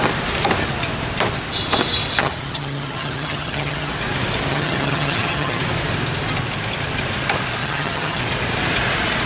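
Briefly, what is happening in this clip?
Heavy cleaver chopping roast duck on a thick wooden chopping block.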